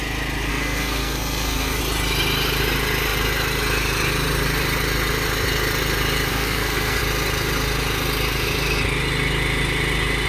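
An engine running steadily at constant speed: a continuous low hum with no change in pitch or level.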